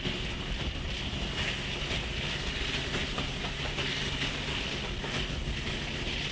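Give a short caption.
The twin Maybach V12 diesel engines of the Class 42 Warship locomotive D821 running steadily as it hauls the train, heard from a carriage behind with wheel and rail noise.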